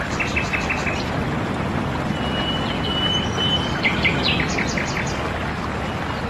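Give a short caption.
Small birds chirping and singing in short trills, scattered all through, over a faint steady hiss.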